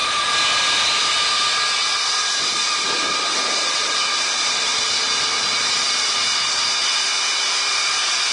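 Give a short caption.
The Pratt & Whitney J57 turbojets of a KC-135A running steadily during a maintenance ground run.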